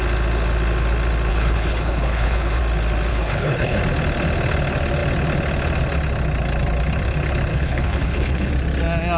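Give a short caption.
Mitsubishi Delica van's engine running while driving, heard from inside the stripped cabin with the engine cover off, so the engine is loud and close.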